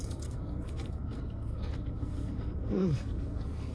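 Close-up chewing and biting of a battered fried prawn: small crisp clicks and wet mouth noises over a low steady hum. About three seconds in, a short hummed 'mm' that falls in pitch.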